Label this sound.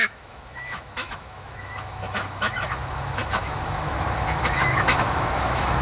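chicken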